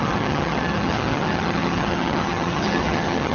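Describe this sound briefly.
NJ Transit multilevel commuter train departing, a steady rumble of the train and its wheels on the rails as it pulls away.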